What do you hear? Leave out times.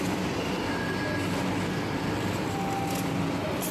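Steady low mechanical hum.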